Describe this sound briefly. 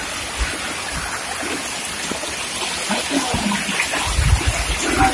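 Water of a small waterfall running and trickling over rock slabs, a steady rush of water noise.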